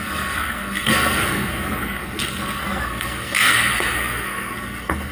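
Ice hockey practice on a rink: a sharp knock about a second in, then a louder scraping swish about three and a half seconds in, with a few lighter clicks over a steady low hum.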